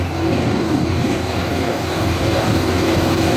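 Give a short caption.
Farm tractors towing trailers drive past on a road, their engines running steadily.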